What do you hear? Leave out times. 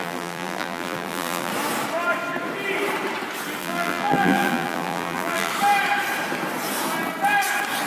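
Ice hockey skates scraping and carving on rink ice, with sticks and pucks clacking, under indistinct voices in the rink.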